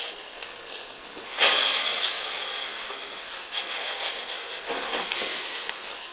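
A man breathing hard through his nose, with a sharp exhale about one and a half seconds in that fades over a second, while his mouth burns from hot chili peppers. Two small clicks come near the end.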